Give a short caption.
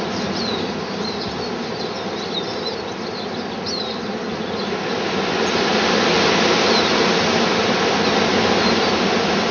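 Small finches calling, many short high chirps, over a steady rush of strong wind.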